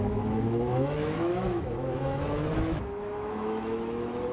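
Lamborghini Aventador's V12 engine accelerating hard, heard from inside the open-top cabin: its pitch rises steadily, drops at an upshift about two seconds in and climbs again. The sound breaks off about three seconds in and another rising pull follows.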